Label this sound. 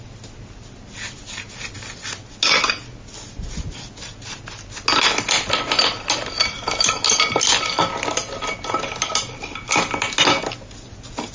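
faucet parts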